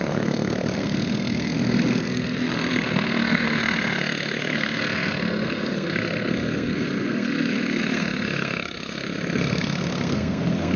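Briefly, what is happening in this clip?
Racing karts' small engines running at speed, their pitch rising and falling as karts pass and work through the corners.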